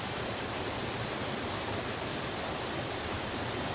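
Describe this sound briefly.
Forest stream and small waterfall rushing steadily.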